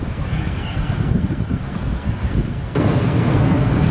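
Ocean surf breaking on a beach under heavy wind rumble on the microphone. About three seconds in, the sound steps up louder.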